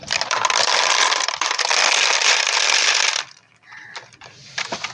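Glass marbles tipping out of a plastic toy truck's bed into a plastic tray: a dense clatter of clicking glass that stops suddenly about three and a half seconds in, followed by a few scattered clicks.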